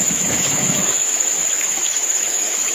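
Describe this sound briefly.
Steady high-pitched insect drone over the soft wash of a shallow river.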